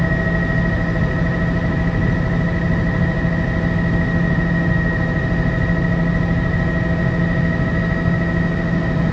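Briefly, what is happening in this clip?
Tour helicopter in steady cruise, heard from inside the cabin: a constant low drone with a steady high whine over it, unchanging throughout.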